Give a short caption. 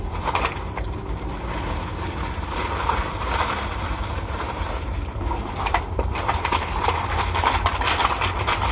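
Food packaging being handled.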